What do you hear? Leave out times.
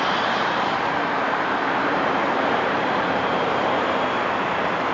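Cessna 208B Caravan's single PT6A turboprop engine and propeller droning as the plane flies low past on its landing approach.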